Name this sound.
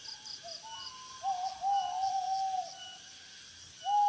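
owl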